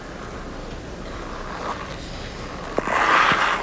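Low, steady arena background noise. About three seconds in a sharp knock, a fainter one about half a second later, and a swell of crowd noise.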